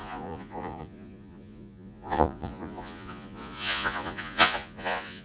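Pages of a hardcover picture book being handled and turned: a brief paper rustle about three and a half seconds in, with a few light taps and clicks around it.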